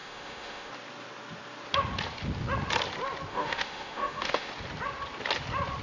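Old wooden shingles being torn off a roof with a pry tool: starting about two seconds in, repeated sharp knocks and splintering cracks, mixed with short squeaks.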